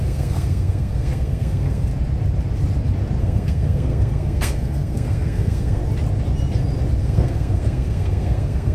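Steady low rumble of a moving Indian Railways Vistadome train heard from inside the coach: the wheels running on the rails. A single sharp click comes about halfway through.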